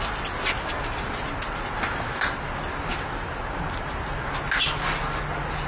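A few brief, sharp sounds from the dogs at the doorway, the loudest a quick pair near the end, over a faint low hum.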